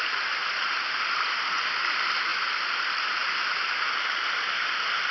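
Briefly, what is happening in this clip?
Shallow mountain trout stream rushing over rocks in a riffle, a steady rush of water.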